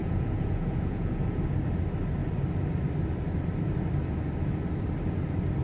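Steady low rumble of an idling vehicle, even throughout, with a faint hum over it.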